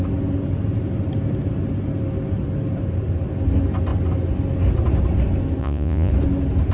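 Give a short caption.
SANY SY215C excavator's diesel engine running steadily under digging load, heard from inside the cab: a constant low hum with a higher tone that swells and fades as the machine works. Scattered short clicks and knocks sound over it.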